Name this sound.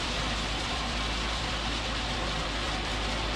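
dump truck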